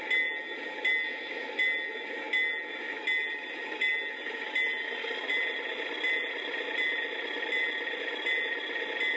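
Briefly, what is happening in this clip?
Alco diesel locomotive sound from a Zimo sound decoder, played through a G-scale model's small onboard speaker.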